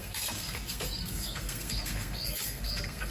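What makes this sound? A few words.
bird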